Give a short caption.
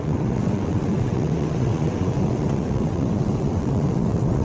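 Heavy storm surf breaking over offshore rocks and washing up a sand beach, a continuous rush of white water, with wind on the microphone.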